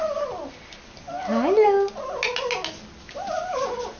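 Young puppies whining and yipping in a series of short, high calls that rise and fall in pitch, with a few sharp clicks about halfway through.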